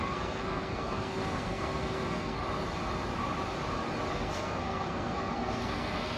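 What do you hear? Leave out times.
Machinery running steadily: a constant mechanical noise with a hum of a few steady tones, unchanging throughout.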